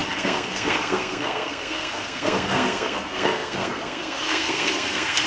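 Hand-washing clothes: a soaked dark garment lifted and dunked, water streaming and splashing off it onto a tiled floor. Several splashes, the loudest near the end.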